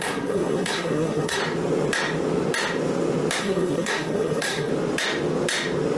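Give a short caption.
Hand hammer forging a red-hot 5160 spring-steel knife blade on an anvil.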